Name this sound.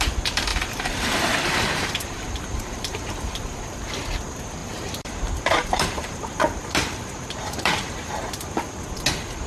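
wood strikes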